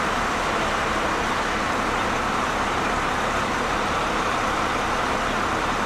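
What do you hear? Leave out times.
Heavy lifting vehicle's diesel engine running steadily.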